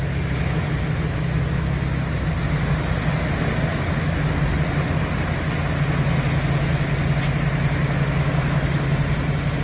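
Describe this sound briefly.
Surf washing in over a steady low hum like an engine idling.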